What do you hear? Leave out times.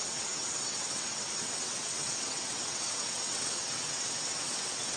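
A steady high-pitched hiss, brightest in the upper range, with no distinct events.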